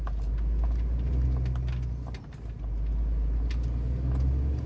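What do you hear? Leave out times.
Low engine drone and road noise heard inside the cab of a moving heavy lorry. The drone swells and eases several times, with a few light clicks or rattles.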